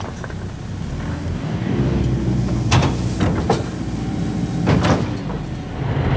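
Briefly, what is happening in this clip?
Tractor engine running steadily with a Gehl 1475 round baler working behind it, louder in two long stretches. Several sharp clicks or knocks cut in between.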